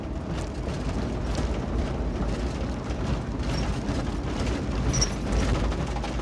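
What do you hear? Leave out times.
Cabin sound of a 4x4 driving on a gravel dirt road: a steady engine hum and tyre rumble, with bursts of clatter from bumps and loose stones.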